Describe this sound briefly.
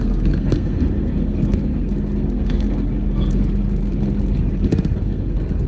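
Truck cab noise at expressway speed: a steady low engine and road drone.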